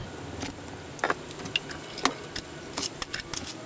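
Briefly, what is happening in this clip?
Green molding sand being rammed by hand into a wooden flask with a metal rammer: irregular dull knocks and clicks as the rammer strikes the sand and brushes the flask.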